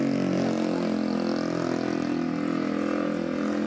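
A loud engine running steadily at an even pitch.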